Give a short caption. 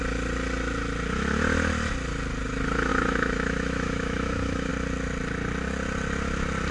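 Enduro dirt bike engine running under way, its revs rising and falling as it rides over the rough track.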